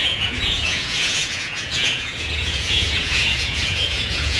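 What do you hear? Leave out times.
A flock of budgerigars chattering and chirping continuously, a dense, busy twitter with no breaks.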